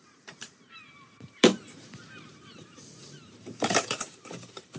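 Wooden boards being handled on an attic floor: one sharp knock, then faint squeaks, then the boards clattering and scraping as they are moved, twice near the end.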